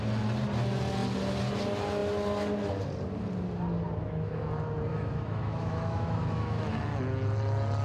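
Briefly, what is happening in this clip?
Engines of several compact dirt-track race cars revving as they race around the oval, their pitch rising and falling continuously.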